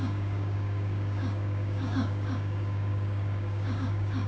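Microwave oven running: a steady low hum, with light ticks coming in pairs at uneven intervals.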